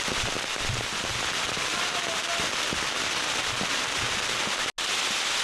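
Rain falling steadily, a dense hiss full of sharp close drop hits, with a few low thumps in the first second. The sound cuts out for an instant about five seconds in.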